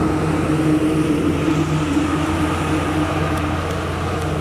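Truck engine droning steadily as it crosses a road bridge, easing off slightly toward the end.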